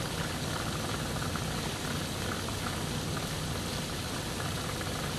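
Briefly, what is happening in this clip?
Steady, even background hiss of outdoor ambient noise, with scattered faint ticks.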